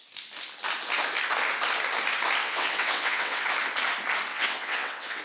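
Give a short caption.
Audience applauding.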